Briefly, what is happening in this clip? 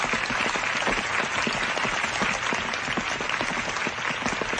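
A large crowd applauding, many hands clapping steadily together.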